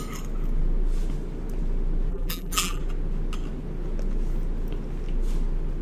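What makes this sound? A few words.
spoon and cup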